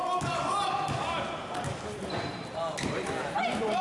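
A basketball bouncing on an indoor court, several sharp bounces spread through the moment, under the shouting voices of players and spectators.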